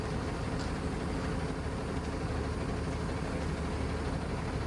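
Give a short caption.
A motor vehicle's engine running steadily, a constant low hum.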